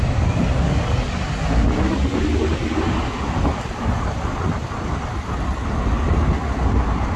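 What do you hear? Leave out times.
Road traffic on a busy town street.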